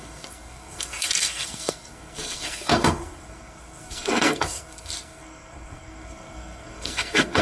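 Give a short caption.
Light taps and clicks of a steel watch and rubber strap being handled and set down on a tabletop.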